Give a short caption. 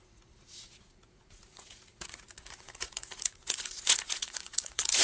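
A trading-card box topper's silver foil wrapper being crinkled and torn open by hand.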